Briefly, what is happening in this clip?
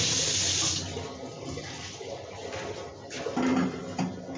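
A brief rush of running water.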